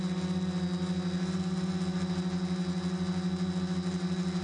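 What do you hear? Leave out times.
Q450 quadcopter's brushless motors and propellers humming steadily, heard up close from the camera mounted on the frame.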